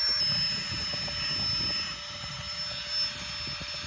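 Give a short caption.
Small battery-powered mini air pump running with a steady high whine, the kind used to inflate a sleeping pad.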